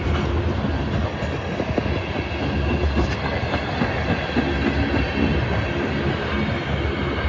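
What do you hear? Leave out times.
Freight cars of a mixed freight train rolling past close by: a steady rumble of steel wheels on the rails, with scattered sharp clicks and clanks.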